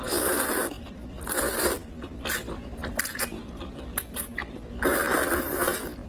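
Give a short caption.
Close-miked eating of noodles in broth.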